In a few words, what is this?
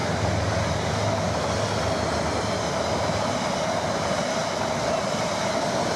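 freight train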